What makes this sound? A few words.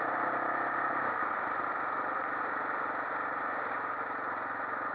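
quad bike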